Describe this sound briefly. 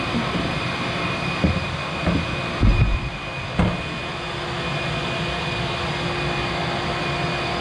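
Vacuum cleaner running steadily as its hose sucks up dried mud from around the fuel pump on the tank top, with a few knocks of grit and the hose against the frame.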